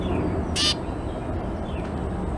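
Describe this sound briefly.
Zebra finch calling.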